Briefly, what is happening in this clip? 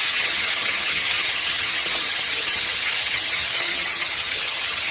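Beef tenderloin steaks searing in a hot pan: a steady sizzle that swells briefly now and then.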